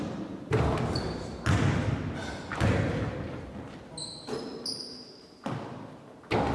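Basketball bouncing on a hardwood gym floor: about six sharp bounces, each ringing out in the hall's echo. Brief sneaker squeaks come around the middle.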